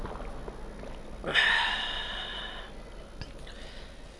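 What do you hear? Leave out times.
Close-miked eating by hand: fingers mixing rice and dal on a steel plate, with scattered wet clicks and mouth sounds.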